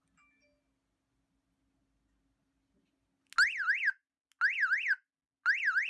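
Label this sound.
car alarm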